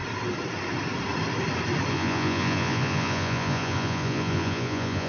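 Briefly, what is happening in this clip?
Trenord ALe 582 electric multiple unit rolling slowly past at close range, its wheels and running gear rumbling steadily and growing slightly louder.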